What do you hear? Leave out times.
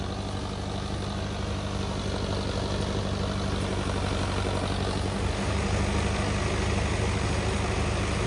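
A Mahindra Arjun Novo 605 DI tractor's diesel engine running steadily under load, driving a paddy thresher through its PTO.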